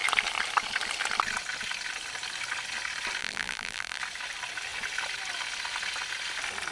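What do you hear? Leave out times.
Chicken pieces frying in hot oil in a small camping pot, a steady crackling sizzle of many fine pops.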